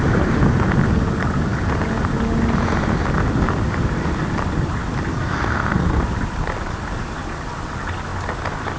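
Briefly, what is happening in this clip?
The propeller hum of a distant electric RC Cap 232 aerobatic plane, driven by a 1150 kV brushless motor with a 9x4 prop.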